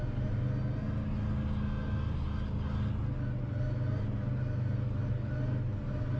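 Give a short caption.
Valtra N 121 tractor's diesel engine running steadily under load, heard inside the cab, together with the hum of the PTO-driven Claas Corto 290 FN front drum mower while mowing grass.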